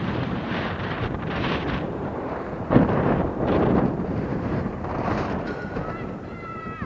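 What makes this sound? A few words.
wind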